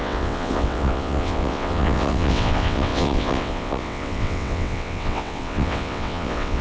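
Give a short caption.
Wind rushing over the microphone, with frequent short rattles and knocks mixed in.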